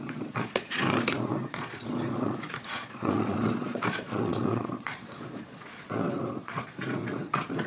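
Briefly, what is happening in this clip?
Jack Russell terrier play-growling while tugging and leaping at a tug toy.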